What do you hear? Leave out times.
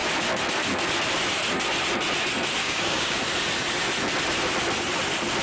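A band of shoulder-slung drums being beaten loud and fast for dancing, a dense, continuous wall of drumming.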